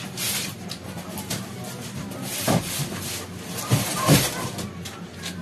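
Cardboard packaging of a washing machine being handled and pulled away, rustling and scraping, with three dull knocks around two and a half, three and a half and four seconds in, the last the loudest. A steady low hum runs underneath.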